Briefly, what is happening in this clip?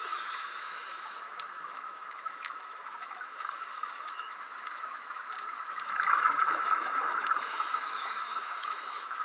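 Scuba diver's regulator breathing, picked up underwater.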